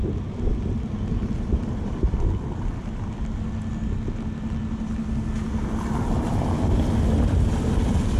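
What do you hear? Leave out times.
Wind buffeting the microphone, a loud fluttering low rumble.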